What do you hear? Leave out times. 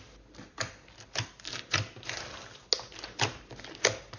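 Translucent glitter slime with foam beads being stretched, squeezed and pressed by hand.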